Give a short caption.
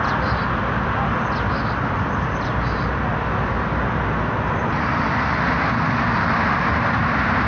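Steady outdoor background noise.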